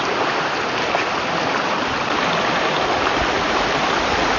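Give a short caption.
Steady rush of flowing river water.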